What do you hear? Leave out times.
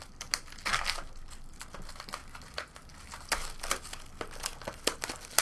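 Foil trading-card packs crinkling and rustling as they are taken out of a cardboard hobby box and torn open, with irregular crackling and several louder tearing strokes.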